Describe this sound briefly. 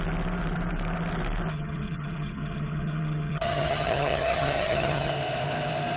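Homebuilt off-road buggy's engine running while driving on a dirt road.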